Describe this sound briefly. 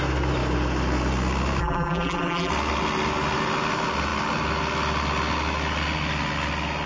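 Bobcat S130 skid-steer loader's diesel engine running hard.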